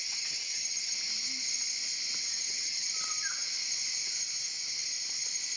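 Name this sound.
insects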